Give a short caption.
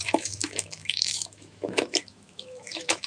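Eating sounds: chewing and biting in irregular bursts.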